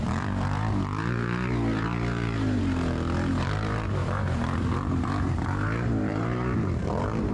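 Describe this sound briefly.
ATV engine running and revving, its pitch rising and falling several times over a steady low drone.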